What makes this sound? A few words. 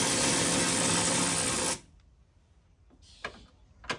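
power tool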